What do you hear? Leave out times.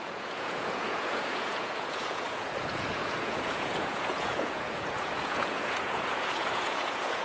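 Ocean surf.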